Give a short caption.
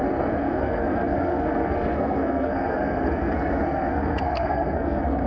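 Steady rush of wind and tyre noise on the microphone of a camera riding on a bicycle over asphalt, with a few faint ticks.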